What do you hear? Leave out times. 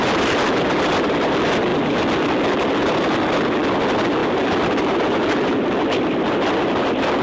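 Steady, loud running noise of a vehicle travelling a rough dirt road, heard from on board, with wind buffeting the microphone.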